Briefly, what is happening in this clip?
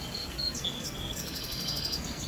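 A caged mixto, a hybrid finch bred from a wild finch and a canary, singing in two long phrases of quick high trills and twittering notes, each ending in a sharp downward-swooping note. A steady low background noise runs underneath.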